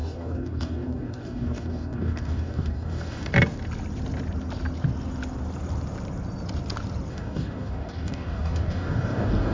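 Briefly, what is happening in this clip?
Bass boat's motor humming steadily on the water.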